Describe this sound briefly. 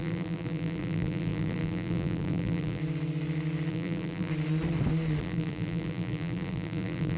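Four brushless motors and propellers of a DJI F450 quadcopter running steadily, a constant-pitched buzz picked up by the KeyCam #16 camera mounted on its frame.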